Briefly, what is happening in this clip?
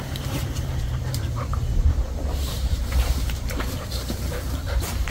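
A dog panting while tugging on a braided rope toy, with scattered small clicks and scuffs throughout.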